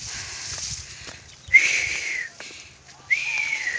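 Two loud, close whistles, each a single clear note that jumps up and then slowly sags in pitch. The first comes a little under two seconds in and the second near the end.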